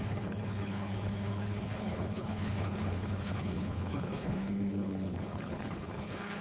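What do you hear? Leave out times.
Toro zero-turn riding mower's engine running steadily under mowing load, a constant drone whose pitch shifts a little now and then.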